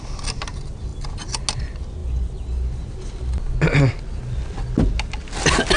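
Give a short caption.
Scattered metallic clicks and scrapes of a tool working the lower and upper gear-oil screws on the gearbox housing of a Hangkai 4 hp outboard motor's leg.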